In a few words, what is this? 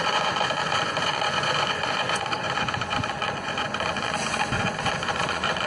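coffee maker pump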